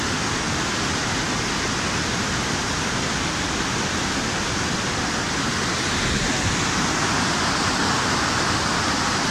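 Steady rushing of a fast mountain river running over rapids, a continuous even roar of water.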